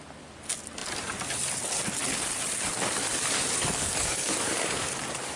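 Dry palmetto fronds and brush rustling against the camera as someone pushes through them. A steady, dense rustle starts about a second in and eases off near the end.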